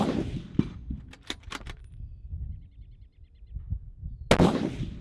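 Two rifle shots from a bolt-action Ruger Precision Rifle, one at the start and one about four and a half seconds later, each with a long echoing fade. Between them the bolt is worked with a few quick metallic clacks.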